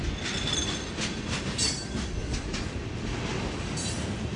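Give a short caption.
Freight cars of a CPKC manifest train rolling past close by: a steady rumble of steel wheels on rail, broken by repeated sharp clicks and clatter as the wheelsets cross rail joints.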